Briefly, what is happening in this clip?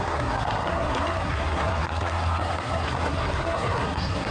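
A Renault Espace minivan pulling up slowly over gravel, with its engine humming low and its tyres crunching on the stones.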